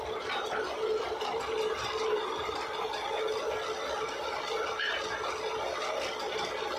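Small wood-turning lathe running with a steady hum, with a few knocks and clicks as a wooden trowel handle is lifted off and fitted back on.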